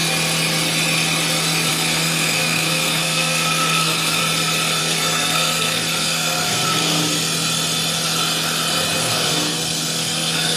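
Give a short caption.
CNC wood lathe running and turning a wooden blank: a steady motor hum under the noise of the cutter working the wood.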